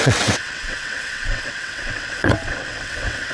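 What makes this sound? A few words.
leaves rustling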